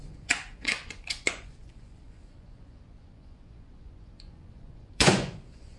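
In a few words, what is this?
air rifle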